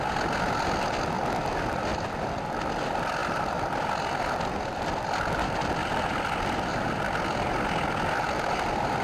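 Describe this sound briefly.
Class 31 diesel locomotive's English Electric 12SVT V12 engine working a passenger train, heard from an open coach window behind it. It is loud and steady, mixed with rushing wind and the rumble of wheels on the rails.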